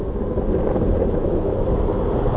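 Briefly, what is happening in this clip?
Wind rushing over the microphone and rolling road noise while riding along a street.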